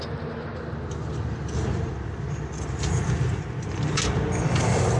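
Steady low rumble of machinery running, with a few faint ticks and one short click about four seconds in.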